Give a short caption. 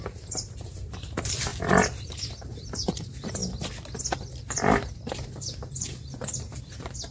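Water buffalo being led on a rope.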